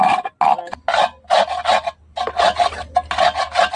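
A black cooking pot being scrubbed by hand during dishwashing, in quick repeated scouring strokes, about three a second.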